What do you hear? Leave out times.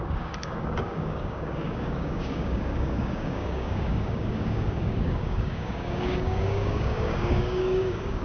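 Wind rushing over the microphone of a camera carried on a moving bicycle, with a steady low rumble of road and tyre noise and cars driving past in the next lanes.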